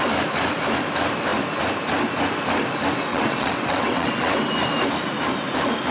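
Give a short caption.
Diesel engines of pulling tractors running loud and hard, with a steady, rapid pulsing from the exhaust.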